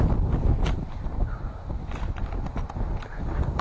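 Handling noise from a handheld camera being swung about: a loud low rumble with scattered knocks and clicks.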